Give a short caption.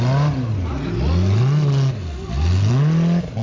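Formula Offroad buggy's engine revved hard again and again.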